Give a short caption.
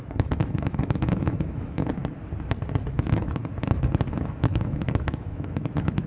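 Large aerial fireworks display.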